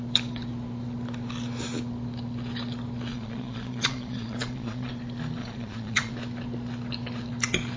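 Close-miked chewing of a cabbage, sausage and shrimp stir fry: soft mouth sounds with a handful of short sharp ticks spread through, over a steady low hum.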